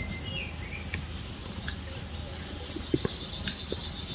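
A cricket chirping steadily, short high chirps about three a second. Faint soft clicks of raw meat pieces being pressed by hand into a clay pot.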